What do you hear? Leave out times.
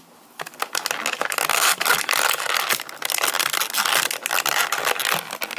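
Clear plastic blister packaging and a thin plastic bag crinkling and tearing as they are worked open by hand.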